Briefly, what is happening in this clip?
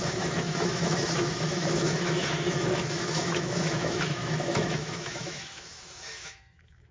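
SuperHandy electric drum chicken plucker running with a hose spraying water into it: a steady motor hum under the hiss of water, with many quick knocks as the scalded bird tumbles against the rubber plucking fingers.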